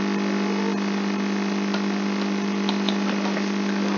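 Steady electrical hum with hiss: one constant low tone with overtones, unchanging throughout, with a few faint ticks.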